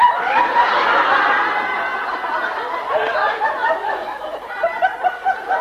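A group of children laughing and shrieking together, many voices overlapping, beginning suddenly on a short held note and breaking into quick bursts of laughter in the second half.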